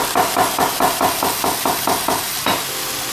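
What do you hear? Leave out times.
Chef's knife chopping an onion on a wooden cutting board.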